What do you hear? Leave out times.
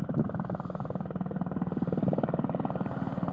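Helicopter flying overhead, its rotor blades chopping rapidly, growing louder as it comes nearer.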